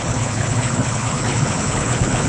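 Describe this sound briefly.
A 1949 American LaFrance 700 series fire truck engine idling steadily.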